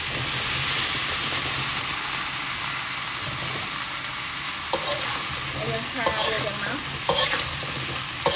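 Water lily stems stir-frying in a steel wok: steady sizzling while a metal spatula turns them, with several sharp scrapes of the spatula on the wok in the second half.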